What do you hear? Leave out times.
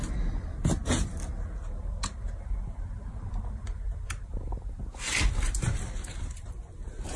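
Scattered rustling and knocking handling noise as someone moves among stacked cardboard cases.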